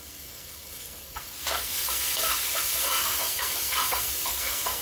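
Ginger frying in hot oil in a pot, starting to sizzle suddenly about one and a half seconds in, with short clicks and scrapes of a spoon stirring it.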